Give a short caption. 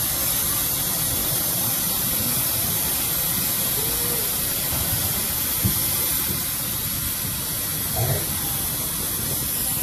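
Steady hiss of steam escaping from the standing narrow-gauge steam locomotive 99 2324-4, with a few short low rumbles over it.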